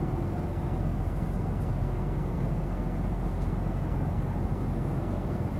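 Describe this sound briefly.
Steady cabin noise of a jet airliner in cruise: a constant low rumble of engines and airflow heard from inside the passenger cabin.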